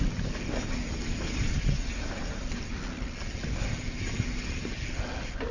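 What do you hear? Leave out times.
Mountain bike riding over a dirt trail: wind rushing over the action camera's microphone, tyres rolling, and the bike rattling and knocking over bumps.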